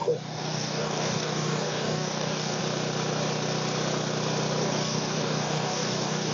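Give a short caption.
WEN 11000-watt generator's 457 cc engine running steadily, now that its stuck valve has been freed.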